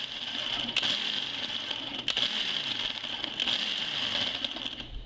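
A small electric kitchen appliance motor running steadily with a high, noisy whir, easing off near the end.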